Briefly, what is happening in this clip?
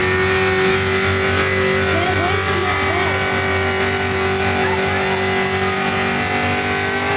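Mini pulling tractor's engine running hard at steady high revs while it drags a weight sled, rear tyres spinning in the dirt.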